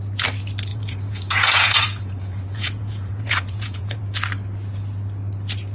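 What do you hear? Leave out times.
Slime and soft clay being handled, stretched and squeezed by hand, giving sticky clicks and crackles.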